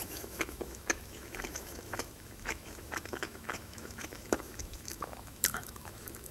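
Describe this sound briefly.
Close-miked eating sounds of a person chewing and biting food. Many short, irregular wet mouth clicks and smacks, with a few crunchy bites.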